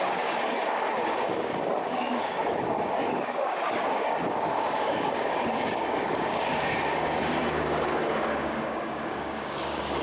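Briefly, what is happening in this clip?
Passenger coaches of an express train rolling past close by at speed on a curve: a steady, loud rumble of wheels on rail with clickety-clack over the rail joints.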